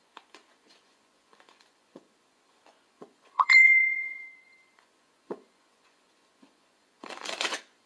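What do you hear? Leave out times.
Tarot cards being handled and shuffled: faint taps.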